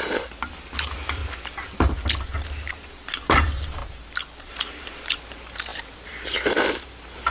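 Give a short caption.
Close-miked eating of spicy jjolmyeon noodles: chewing and slurping in short noisy bursts, with sharp clicks of chopsticks against a metal bowl.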